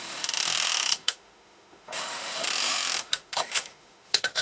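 Brother KH801 knitting machine carriage slid across the needle bed twice, each pass about a second of rattling, then several sharp clicks of the mechanism near the end. The carriage runs freely after cleaning away old, hardened grime.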